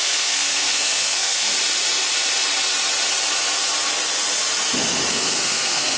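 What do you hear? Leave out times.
Plasma torch of a five-axis pipe-cutting machine cutting through a steel pipe.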